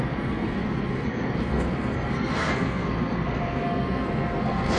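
A car driving along, heard from inside the cabin: steady engine and road noise, with a couple of faint clicks.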